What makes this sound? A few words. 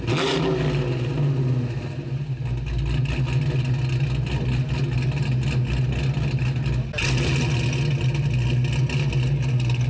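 car engine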